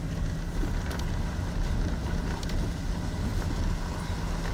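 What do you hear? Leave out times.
Car cabin engine and road hum.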